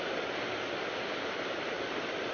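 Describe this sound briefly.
Steady, even rush of fast-flowing creek water in the canyon below.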